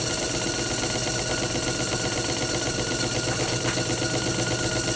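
Model Markie traction engine running on compressed air: a steady, rapid, even exhaust beat with air hiss and the whirr of the spinning crankshaft and valve gear.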